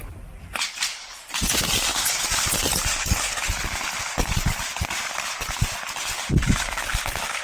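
Pistol gunfire on a firing line: a few separate shots, then from about a second and a half in a dense run of overlapping shots from many 9 mm service pistols firing at once.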